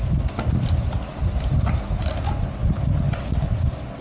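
Cardboard tablet packaging handled on a wooden table: irregular soft knocks and light rustles over a low rumble.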